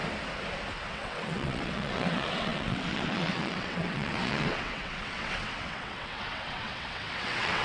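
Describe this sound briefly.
Small waves washing onto a sandy beach.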